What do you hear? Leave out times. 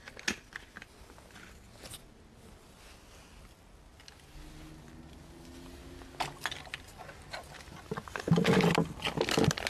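Hands rummaging through discarded household objects: scattered clicks and knocks.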